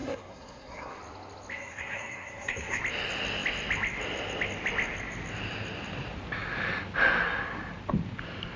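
Small birds chirping over a high, pulsing insect trill, a summer-field ambience. The trill stops about two thirds of the way in, and a brief rustle follows.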